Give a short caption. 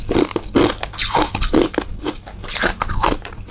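A person biting and chewing mouthfuls of crushed ice.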